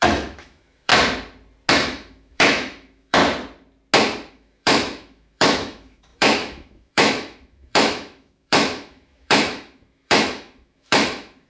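Sledgehammer blows driving a metal bolt down into stacked wooden planks: a steady run of about fifteen sharp, evenly spaced strikes, a little under one a second. The bolt is going down into the wood.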